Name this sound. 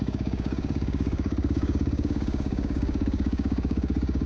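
motorcycle engine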